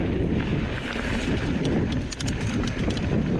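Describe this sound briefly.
Wind buffeting the action camera's microphone as a mountain bike rolls fast over a dirt trail, with tyre rumble and rattling from the bike.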